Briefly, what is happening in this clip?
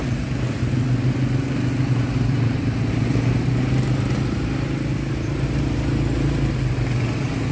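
ATV engine running steadily while being ridden, its low drone holding a nearly even pitch throughout.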